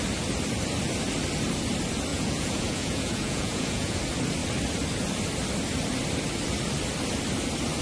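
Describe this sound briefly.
Mountain stream running high in the rainy season, white water cascading over boulders in a loud, steady rush with no letup.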